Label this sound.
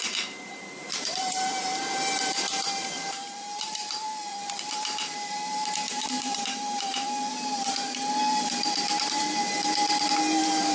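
mallet and chisel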